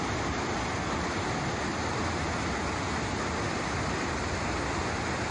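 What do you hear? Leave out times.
Waterfall: a steady, loud rush of water pouring down a rock chute into a pool.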